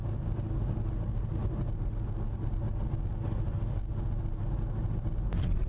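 Steady low rumble of a car's engine and tyres heard from inside the cabin while driving at speed, stepping a little louder near the end.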